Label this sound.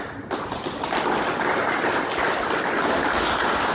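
applause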